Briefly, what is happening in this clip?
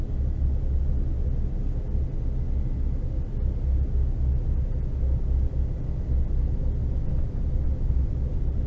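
Car on the move, heard from inside: a steady low rumble of engine and road noise.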